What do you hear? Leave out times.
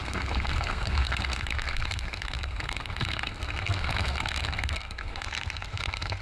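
Heavy rain hitting the camera as dense, constant crackling clicks while riding a motorcycle, over a steady hiss of wind and wet road spray and a low rumble underneath.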